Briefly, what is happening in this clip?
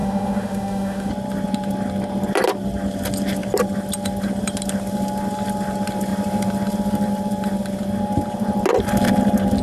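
Tools knocking and clinking against the bolts and flywheel of a Bukh DV10 marine diesel as the flywheel bolts are worked loose, about seven short sharp knocks at irregular intervals over a steady low hum.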